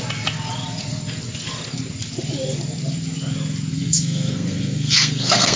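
Domestic pigeon's wings flapping and fluttering while it is held, a few sharp flaps about four seconds in and near the end, over a steady low hum.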